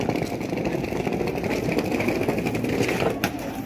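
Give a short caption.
Steady diesel engine rumble from a passenger train standing at the platform.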